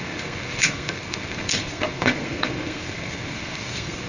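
Scissors snipping through crochet yarn: two sharp snips about a second apart, followed by a few fainter clicks.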